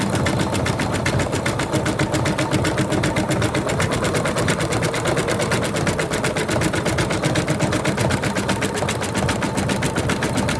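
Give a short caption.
Embroidery machine stitching at a rapid, even rate, sewing the outline that runs all the way around an in-the-hoop stuffed toy.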